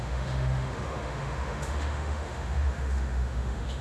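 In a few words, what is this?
birds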